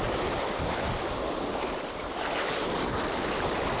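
Wind buffeting the microphone over the steady wash of sea waves.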